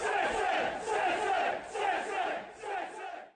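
A large football crowd chanting together in a loud, rhythmic pulse of about two beats a second, dying away near the end and then stopping.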